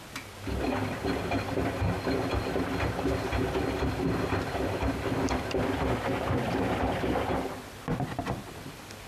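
Miele Softtronic W 435 front-loading washing machine on a delicates wash: the drum turns for about seven seconds, its motor humming under water sloshing and laundry clattering, then stops. A single sharp knock follows soon after.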